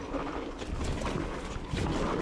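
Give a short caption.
Wind buffeting the microphone over a mountain bike rattling along a rough trail.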